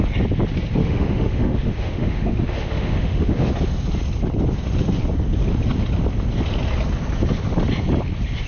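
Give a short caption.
Wind buffeting the camera's microphone during a fast mountain-bike descent, mixed with the steady rumble of knobby tyres on packed dirt and the rapid chatter and rattle of the bike over the trail surface.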